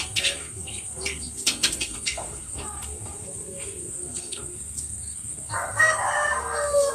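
A rooster crows once near the end, one long call that is the loudest sound here. Before it, faint light clicks and scrapes of a small knife peeling shallots by hand.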